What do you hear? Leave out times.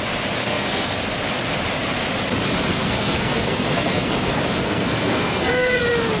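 Waterfall rushing over rocks close by, a loud steady noise of white water.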